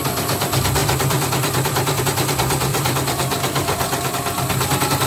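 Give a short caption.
Computerized embroidery machine stitching a design, its needle mechanism making a rapid, even clatter over a steady motor hum.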